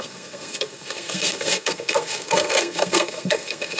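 Fingers pressing and smoothing a Teflon strip over an impulse sealer's heating element: faint rustling and scattered light taps and clicks, the sharpest a little under two and a half seconds in.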